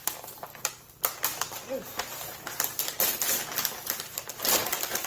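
Gift wrapping paper being torn open by hand and tissue paper rustled, an irregular run of crackles and crinkles, with a sharp tear about a second in and a louder stretch near the end.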